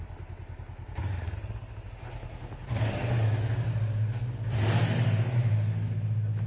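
Honda CB500F's parallel-twin engine running as the bike rides off, getting louder in steps about a half and two and a half seconds in as the throttle is opened. Two short louder rushes of revving about four and a half seconds in and near the end.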